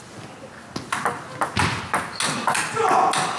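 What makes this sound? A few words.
table tennis ball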